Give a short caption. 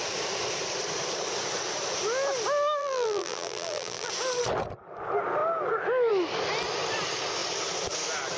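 River rapids rushing and splashing around a raft, with people whooping and yelling over the water several times.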